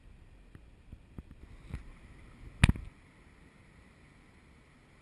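Plastic sit-on-top kayak being paddled on calm sea: a few light knocks, then one loud knock about three seconds in, followed by a steady hiss of water and wind.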